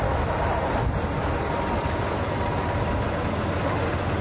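Tractor engine running steadily at low speed, a constant low rumble, as it tows a heavy parade float.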